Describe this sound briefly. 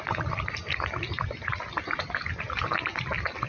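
Malpua batter frying in hot oil in a steel kadhai, the oil crackling and spitting irregularly, with a low rumble underneath.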